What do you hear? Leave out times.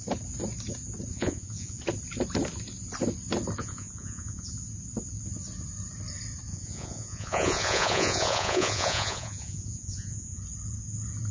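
Handling noises of hand-line fishing from a canoe: a scatter of small knocks and clicks.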